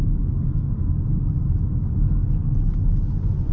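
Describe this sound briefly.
Inside the cabin of a Peugeot e-2008 electric SUV on the move: steady tyre and road rumble, with a faint electric-motor whine gliding up and down in pitch.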